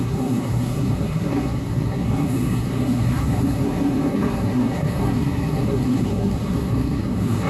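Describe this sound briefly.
JCB tracked hydraulic excavator's diesel engine running steadily as it digs through landslide debris.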